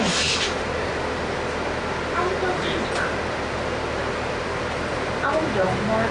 Taipei, Bus 263 broadcasting System
11 July 2009, 09:32